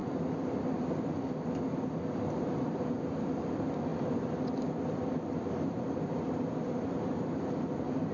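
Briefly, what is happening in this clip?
Steady drone of an Airbus A319 passenger cabin at altitude: engine and airflow noise with a constant low hum.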